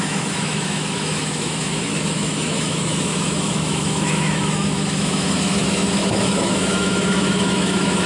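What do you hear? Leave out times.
Perodua Axia hatchback's engine idling with a steady low hum.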